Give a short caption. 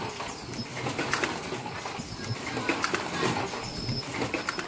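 Automatic earloop face mask production line running, with the uneven repeated clatter and clicking of its stations cycling.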